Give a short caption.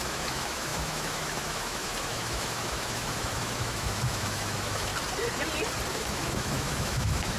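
Heavy rain falling steadily on a concrete driveway, an even hiss.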